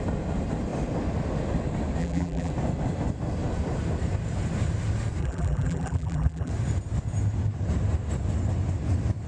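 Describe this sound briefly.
Freight train cars rolling past close by: a steady rumble of steel wheels on rail.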